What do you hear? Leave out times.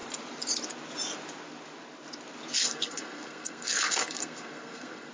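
Foil trading-card pack crinkling and being torn open by hand: a run of small crackles.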